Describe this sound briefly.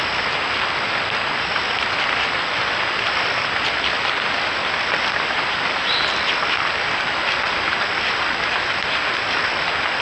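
Night insect chorus in late summer.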